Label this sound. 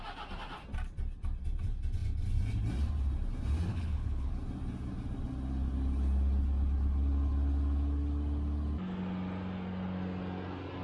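car engine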